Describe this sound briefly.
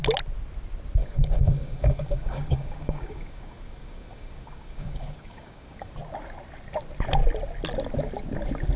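Sea water sloshing and gurgling around a GoPro in its waterproof housing as it dips in and out of the surface and moves underwater, heard muffled, with scattered knocks and clicks against the housing.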